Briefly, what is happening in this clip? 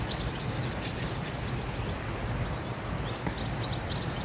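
Outdoor town ambience: small birds chirping and twittering over a steady low background rumble.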